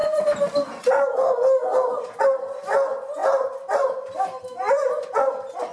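Dogs barking and yelping in excited greeting at a door, short calls coming about twice a second after a drawn-out howling cry at the start.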